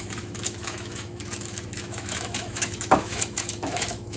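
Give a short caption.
Plastic sleeve crinkling and cardboard packaging rustling as a boxed laptop is slid out and handled.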